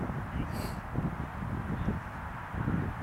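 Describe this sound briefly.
Low, uneven outdoor rumble with no clear pitch or rhythm.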